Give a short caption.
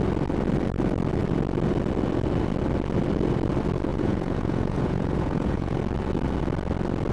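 Sikorsky S-300CBi piston-engined light helicopter in steady cruise flight, heard from inside the cabin: an unbroken drone of engine and rotors under a rush of noise.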